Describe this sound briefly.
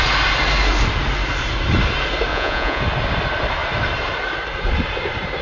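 Passenger train passing at speed.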